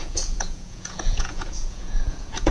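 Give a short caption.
Irregular light clicks and taps of plastic toys being handled.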